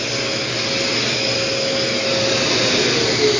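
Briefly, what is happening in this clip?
Shaper Origin handheld CNC router finishing an inside cut in wood.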